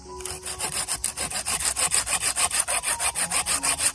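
Folding hand saw cutting through a dead branch, with quick, even rasping strokes that pause briefly just after the start and then keep a steady rhythm.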